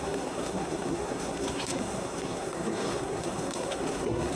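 Steady room hiss with a faint hum, and a few light clicks from the multimeter test probes being handled and set on the transistor's legs. There is a short low thud near the end.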